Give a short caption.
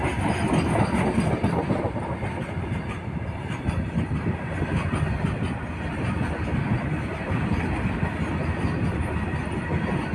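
Freight train passing close by.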